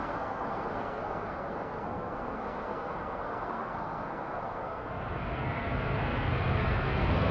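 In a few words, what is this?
jet airliner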